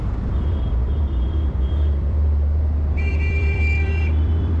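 Street traffic heard from a moving cycle rickshaw, under a strong steady low rumble. A vehicle horn honks once for about a second, about three seconds in.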